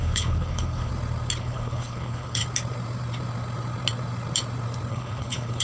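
Utensils tapping and clicking against a ceramic plate while a chopped vegetable salad is tossed: about a dozen light, irregular clicks over a faint steady background hum.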